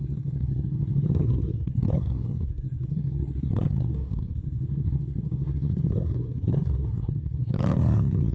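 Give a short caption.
Yamaha XSR700's 689 cc parallel-twin engine running through an aftermarket exhaust.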